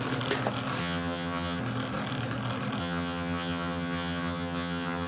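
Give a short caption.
Small antique horizontal steam engine with a flyball governor and rotary valve, running steadily: a faint regular ticking over a steady low hum.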